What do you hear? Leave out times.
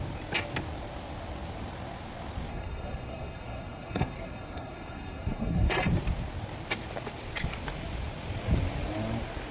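Wind gusting on the microphone.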